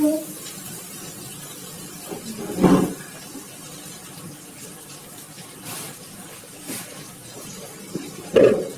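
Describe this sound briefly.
Garlic and pepper paste frying in hot oil in a pan, a steady sizzle.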